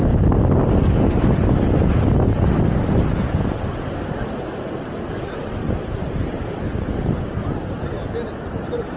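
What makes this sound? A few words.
wind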